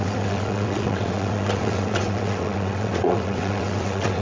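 Quartered mushrooms being dropped by hand into a stainless steel tray of chopped vegetables: a few faint soft knocks and one sharper one about three seconds in, over a steady low hum.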